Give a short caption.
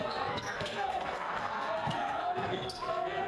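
A basketball being dribbled and bouncing on a hardwood gym floor during play, under steady voices and shouts from players and spectators, echoing in the gym.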